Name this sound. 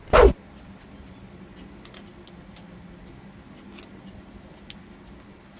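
magnetic balls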